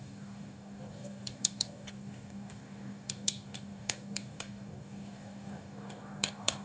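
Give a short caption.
Plastic lollipop wrappers crinkling, with short sharp crackles and clicks in a few clusters, over a steady low hum.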